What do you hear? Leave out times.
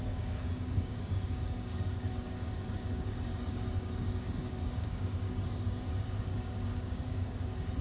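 John Deere 9500 combine's diesel engine running as the machine drives along, heard from inside the cab.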